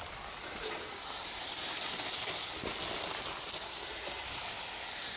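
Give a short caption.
Heavy rain hitting a moving car's windshield and roof over low road rumble.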